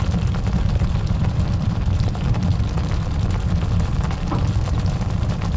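Vegetables in korma simmer sauce sizzling and bubbling in a cast-iron skillet, with many small pops and crackles, over a steady low rumble.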